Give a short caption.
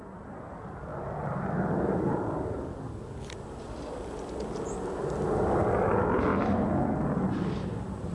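Aircraft flying overhead at an air show, a loud low rumble that swells and fades several times.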